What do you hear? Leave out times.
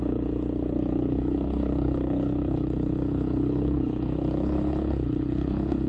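2018 KTM 350 XC-F dirt bike's single-cylinder four-stroke engine running steadily under load at moderate revs, the revs dipping briefly a few times as the throttle eases.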